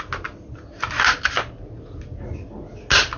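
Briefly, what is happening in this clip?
Plastic toy guns clicking and snapping as they are worked by hand, mostly a toy pump-action shotgun.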